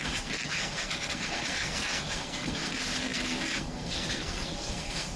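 Paper towel rubbing and scrubbing inside a motorcycle's hydraulic clutch fluid reservoir, a run of faint, irregular scratchy strokes as old fluid residue is wiped out.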